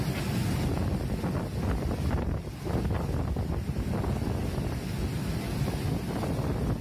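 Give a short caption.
Air bubble vegetable washing machine running: the water in its tank is churning and bubbling under the blower's air, a steady rushing noise.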